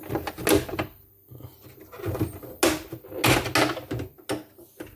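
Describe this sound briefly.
Irregular handling knocks and clicks around a portable embroidery machine and its hoop.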